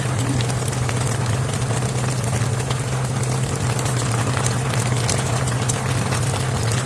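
A pot of thick snail, green banana and tofu stew boiling hard, bubbling steadily, over a steady low hum.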